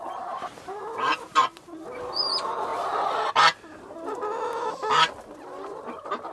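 Several chickens clucking together in a continuous low murmur, with a few short, sharp noises mixed in.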